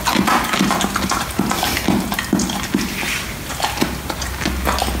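A Weimaraner chewing a raw carrot stick: a run of crisp, irregular crunches, about two or three a second, growing fewer after about three seconds.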